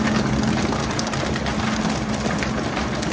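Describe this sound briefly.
Fishing boat's engine running steadily as a low hum, under a continuous hiss of water with scattered small clicks and taps.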